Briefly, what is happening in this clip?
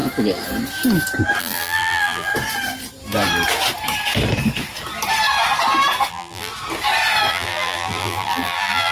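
Chickens: a rooster crowing repeatedly, with hens clucking.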